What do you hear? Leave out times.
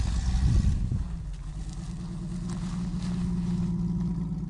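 Jeep XJ Cherokee engine revving as it pushes through deep snow.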